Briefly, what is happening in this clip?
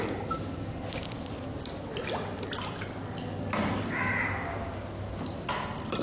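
Water poured from a steel tumbler into a plastic bottle, trickling, splashing and dripping.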